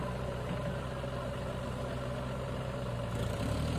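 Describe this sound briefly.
John Deere tractor's three-cylinder diesel engine running under load while pulling a fully loaded trolley.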